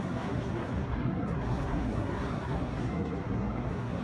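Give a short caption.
A Taiwan Railways EMU600 electric train standing at the platform, its onboard equipment giving a steady hum and rumble.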